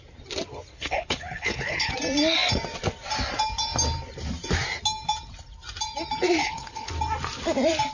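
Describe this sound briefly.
Goats bleating several times, short wavering calls, with scattered clicks and knocks between them.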